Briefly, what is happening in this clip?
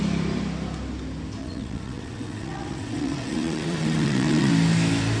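A motor vehicle engine running, with low pitch lines that shift as it builds up.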